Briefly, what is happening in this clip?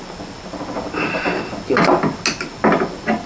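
Wrench and spanner tightening a flare nut on a split air conditioner's refrigerant service valve: faint metal clinks and scraping.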